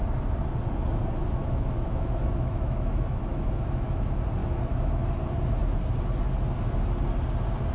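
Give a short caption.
Steady road noise inside the cabin of a car cruising at speed: a low tyre-and-engine rumble with a constant hum over it.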